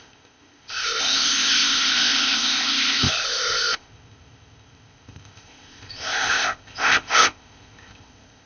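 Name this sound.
drill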